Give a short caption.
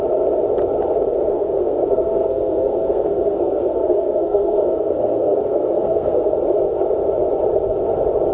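Steady, muffled rush of wind and road noise picked up by a handlebar-mounted action camera on a road bike rolling along at a steady pace, with a few faint clicks now and then.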